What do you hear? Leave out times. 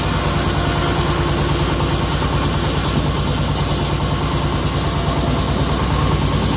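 Homemade engine-driven bandsaw mill running steadily, its blade cutting lengthwise through a mahogany log as the log is pushed along the table.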